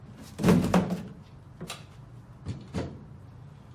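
Handling knocks from a Watts QT-101 metal toilet carrier and its cardboard box. There is a heavy thump about half a second in, then a few lighter knocks and clanks as the carrier is set down on a tabletop.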